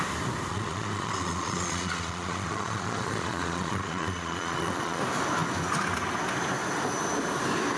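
A tram running on street rails: a steady rumble with faint high wheel squeals here and there.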